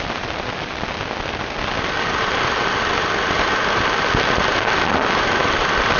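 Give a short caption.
Hiss and crackle of an old film print's worn soundtrack, with a few sharp pops.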